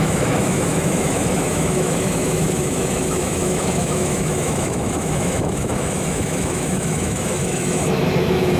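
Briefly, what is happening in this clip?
A long freight train of loaded container wagons rolling steadily past, steel wheels running on the rails. Over it is a high-pitched shrill that holds steady for long stretches and breaks into rapid regular pulses at times.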